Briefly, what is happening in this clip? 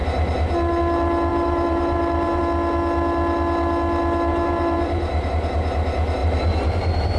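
Diesel-electric freight locomotive idling with a steady low rumble, with two long blasts of a multi-tone air horn sounding a chord of several notes.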